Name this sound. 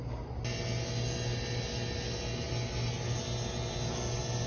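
vacuum pump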